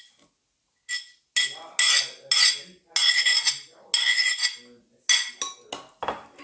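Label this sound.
spoon stirring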